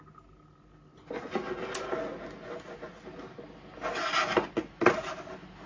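A plastic 24-volt case fan and its crocodile-clip leads being handled and moved about on a desk: rubbing and scraping, with a few sharp knocks in the last two seconds as the fan is set down.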